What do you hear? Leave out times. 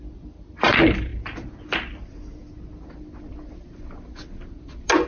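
Snooker balls.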